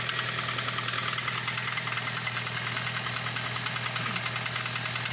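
Toyota Avanza engine running with a steady, rough, rapid rattle from the front timing-chain area. The sign of a worn timing chain that has to be replaced.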